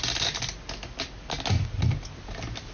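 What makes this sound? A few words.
tapping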